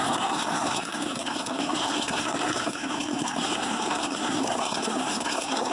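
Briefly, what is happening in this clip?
Grape juice from a wine kit gushing in a steady stream out of a plastic spout into a plastic fermenting bucket, splashing and foaming as it lands on the liquid already inside.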